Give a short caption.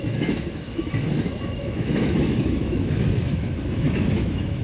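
Norfolk Southern double-stack intermodal freight train rolling past, its loaded well cars giving a steady low rumble and a rhythmic clickety-clack of steel wheels over the rail joints and crossing.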